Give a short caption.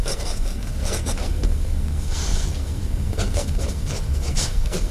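Mechanical pencil writing on lined notebook paper: quick, scratchy strokes in an irregular run, with a few longer sweeps here and there.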